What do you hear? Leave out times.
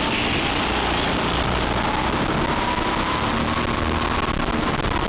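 Go-kart at speed, heard from the driver's seat.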